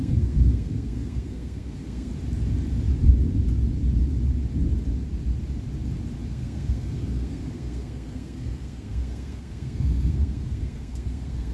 Sound effects > Natural elements and explosions
THUN-Samsung Galaxy Smartphone, MCU Booms Nicholas Judy TDC
Thunder booms in distance.
thunder, Phone-recording, distance